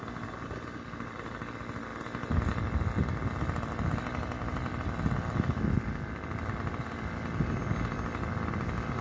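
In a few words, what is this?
engine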